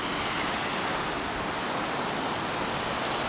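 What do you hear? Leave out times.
Steady ocean surf breaking and washing onto a sandy beach, with wind on the microphone. A few brief louder bumps and short voice sounds stand out above it.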